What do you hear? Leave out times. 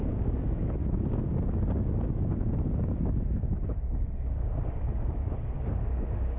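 Wind buffeting the microphone over the steady running noise of a moving vehicle on the road.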